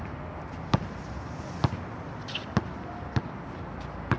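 A basketball being dribbled on a hard outdoor court: six sharp bounces, roughly one a second.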